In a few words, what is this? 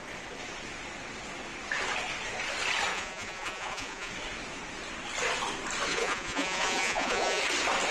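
wading footsteps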